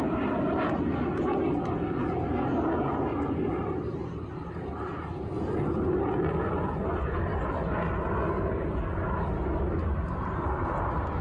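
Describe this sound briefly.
Fighter jet's engine noise as it flies high overhead.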